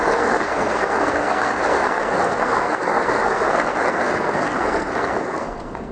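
Audience applauding, dense and steady, dying away about five and a half seconds in.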